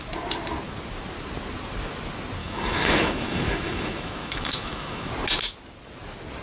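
Small metal rifle-lock parts, bronze castings and a steel hammer, clicking against each other as they are handled and fitted together by hand. A few faint clicks and a soft handling rustle come first, then sharper clicks, with the loudest pair just before the sound drops away near the end.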